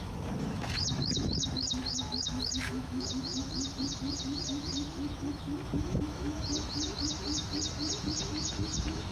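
Birds calling: bouts of rapid high chirps, about four a second, stopping and starting three times. Underneath, a steady series of low hooting notes repeats about three times a second.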